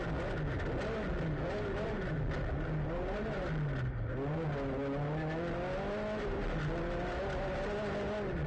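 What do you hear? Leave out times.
Rally car engine heard from inside the cabin at full stage pace, revving up and dropping back again and again through gear changes.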